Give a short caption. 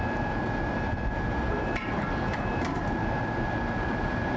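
Link-Belt excavator running steadily under load, its diesel engine and hydraulics making a continuous din with a constant high whine as its hydraulic shear works scrap steel.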